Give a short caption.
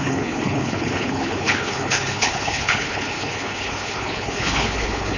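Electric dough-kneading machine running steadily, its arms churning thick bread dough in a steel bowl.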